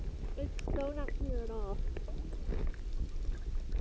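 Muffled low rumble and sloshing of water around a submerged camera. About half a second in, a person's voice gives two short wavering calls, heard muffled.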